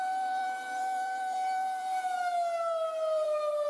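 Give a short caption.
Federal Signal 2001-130 electromechanical rotating siren sounding its steady one-minute alert tone as the horn turns.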